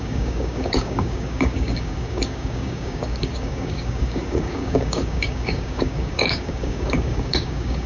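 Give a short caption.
Close-miked chewing of a frozen cream-filled milk bun: soft, wet mouth sounds and small clicks scattered irregularly, over a steady low hum.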